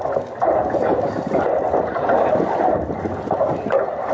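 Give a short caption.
Water slapping and sloshing against the hull of a small boat in uneven surges.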